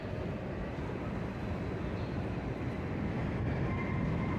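New York City subway train on the elevated IRT White Plains Road Line, rumbling and growing steadily louder as it approaches the station. A faint high wheel squeal joins near the end.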